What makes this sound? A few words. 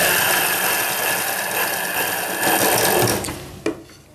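sewing machine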